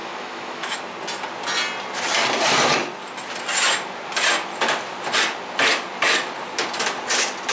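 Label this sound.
angle grinder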